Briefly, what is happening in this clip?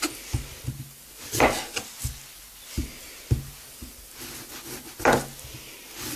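Kitchen knife peeling and cutting kiwifruit on a cutting board: irregular knocks of the blade against the board, a few much louder than the rest, with soft scraping between them.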